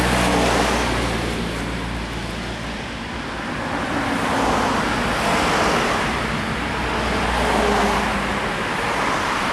Jilin Rd., Taitung City - on the Road
Traffic Sound, Aircraft flying through, The weather is very hot
Zoom H2n MS +XY